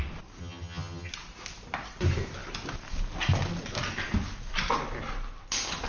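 A large American bully dog being handled, making breathing noises and short low grunts, with a louder burst of rustling noise about five and a half seconds in.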